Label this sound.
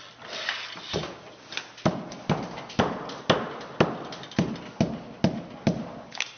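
knocking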